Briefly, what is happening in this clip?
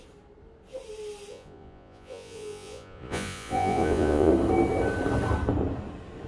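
Toei 5300-series commuter train standing with its doors open.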